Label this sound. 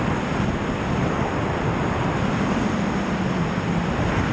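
wind noise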